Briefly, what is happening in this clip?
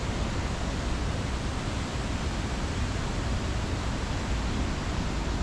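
Waterfall: falling water making a steady, even rush with no breaks or changes.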